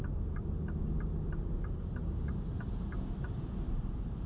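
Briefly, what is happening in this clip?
Steady low road and tyre rumble inside the cabin of a 2021 MINI Cooper S E ALL4 Countryman plug-in hybrid on the move.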